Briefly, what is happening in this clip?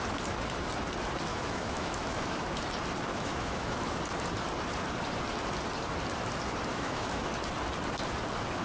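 Steady rain: a continuous hiss with scattered sharp ticks of single drops.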